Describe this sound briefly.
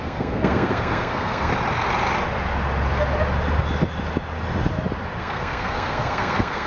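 Diesel engines of heavy tractor-trailer dump trucks pulling past one after another.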